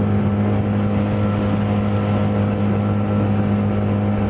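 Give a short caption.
Tohatsu 20 hp EFI four-stroke outboard at full throttle.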